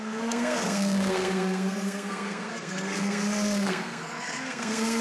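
Le Mans 24 Hours race cars passing one after another on the warm-up lap, several engines droning together at a fairly steady pitch. It gets louder about a second in, again near four seconds and near the end as the cars go by.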